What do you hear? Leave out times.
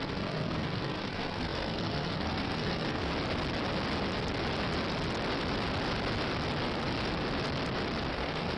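Cessna 152's four-cylinder Lycoming engine and propeller running steadily and loud.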